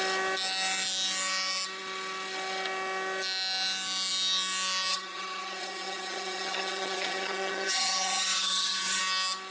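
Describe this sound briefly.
A few knocks.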